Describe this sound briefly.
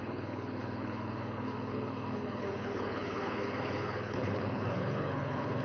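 Irregular footsteps and knocks.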